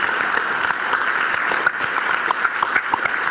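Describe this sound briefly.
Audience applauding.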